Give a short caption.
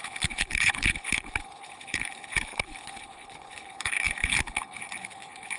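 Muffled underwater sound heard through a GoPro Hero 2's sealed waterproof housing as it hangs on its line: irregular clusters of sharp clicks and knocks over a steady faint hum.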